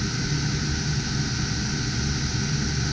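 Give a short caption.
Steady whir of many cooling fans from GPU mining rigs running, with a low hum and a faint steady high-pitched whine.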